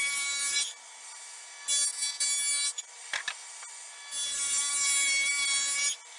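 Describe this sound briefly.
Table saw with a dado stack cutting rabbets across 23/32 plywood panels.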